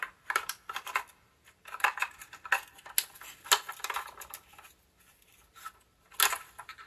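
Scattered small plastic clicks and rattles as an empty battery pack is handled at a portable cassette tape recorder, with sharper clicks a little before four seconds and about six and a half seconds in.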